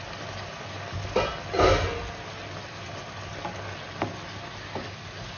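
Beef and red bell pepper strips sizzling in a wok while being stirred with a wooden spoon. A louder stretch of stirring comes about one and a half seconds in, and the spoon knocks lightly against the pan a few times.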